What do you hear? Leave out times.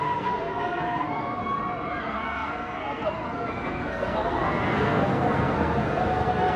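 Riders screaming on a giant swinging pendulum ride.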